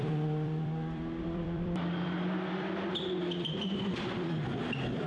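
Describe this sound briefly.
Škoda Fabia Rally2 rally cars, turbocharged 1.6-litre four-cylinders, passing one after another at racing speed. The engines rev hard, climbing in pitch and dropping sharply at each gear change or lift, several times over.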